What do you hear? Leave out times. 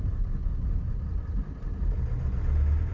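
A 1995 Ford F350's 7.3-litre Powerstroke turbo-diesel V8 running as the truck drives, heard from inside the cab as a steady low drone with road noise.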